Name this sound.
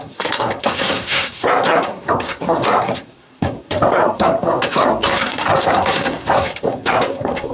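hands on tray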